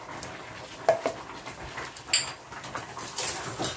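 Kitchen clatter: a small bowl tapped against a plastic blender jar and the jar set down on its base, a few separate sharp knocks over a steady hiss.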